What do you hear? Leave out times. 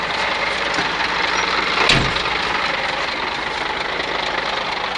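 Scania 124L truck's straight-six diesel idling steadily.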